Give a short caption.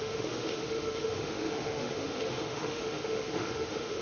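Oiled hands gathering thin strips of paratha dough into a bundle on a tabletop, heard as faint, scattered soft clicks over a steady background hum.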